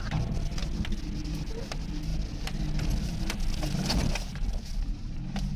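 Suzuki 4x4's engine running at low revs, heard inside the cab as it crawls along a rutted, overgrown track, its pitch shifting up and down a little. Frequent sharp knocks and rattles come through over it as the vehicle jolts over the ruts and brushes through the undergrowth.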